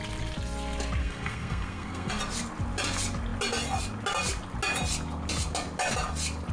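Crushed peeled tomatoes poured into hot olive oil in a frying pan, sizzling, while a metal spoon scrapes the last of them out of a stainless steel bowl in a series of short scrapes from about two seconds in.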